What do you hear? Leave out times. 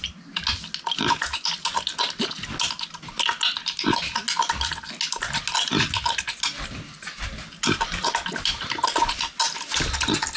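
Micro pig eating from a stainless steel bowl: a quick, irregular run of clicks and crunches as it takes up its food.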